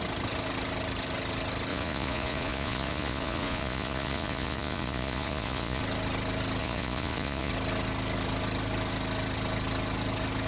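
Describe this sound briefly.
Van-mounted drain jetter's engine running steadily under load, driving the high-pressure pump for water jetting down a drain.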